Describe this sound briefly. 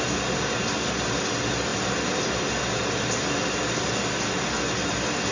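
Shower running: a steady spray of water hissing without change.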